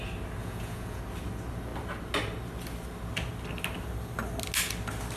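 Spark igniter clicking to light a gas stove burner: a few faint clicks, then two sharp loud clicks near the end as the flame catches.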